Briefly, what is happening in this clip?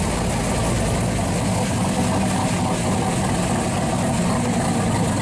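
Modified V8 muscle-car exhausts rumbling at idle and low speed as the cars roll by, a loud, continuous low drone.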